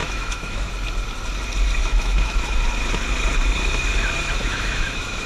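Honda Tornado single-cylinder dirt bike riding a rocky trail: the engine runs steadily under a low rumble of wind buffeting the camera's microphone, louder from about one and a half seconds in.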